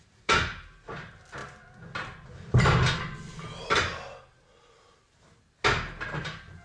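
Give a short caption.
Steel barbell loaded to 340 kg clanking and knocking against the power rack's uprights and stops during a heavy rack pull, in several bursts of rattling knocks with quieter spells between.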